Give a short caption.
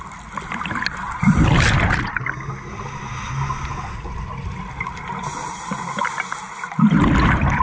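Scuba diver breathing through a regulator underwater: a hiss on each inhale.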